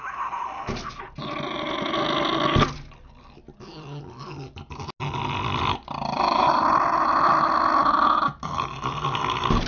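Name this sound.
dog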